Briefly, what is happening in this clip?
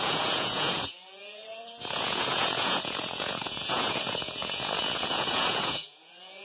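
Homemade cutter driven by a hair-dryer motor, its small cutting disc grinding into an aluminium tube in about six long passes, with brief gaps where the motor's whine rises and falls in pitch. The disc is old and blunt, so it cuts slowly.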